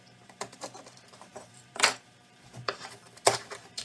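Putty knife blade scraping and knocking as it is worked under a hide-glued poplar frame board to pry it loose. There are irregular sharp clicks and knocks, the loudest about two seconds in and again about three and a half seconds in. The board is still well bonded.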